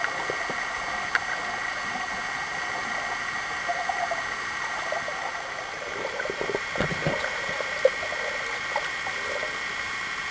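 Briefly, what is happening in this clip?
Underwater ambience heard through a camera held below the surface while snorkelling.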